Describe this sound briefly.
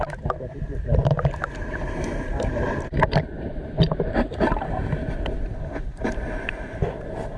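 Muffled water sloshing and gurgling around a camera held underwater, with scattered clicks and knocks throughout.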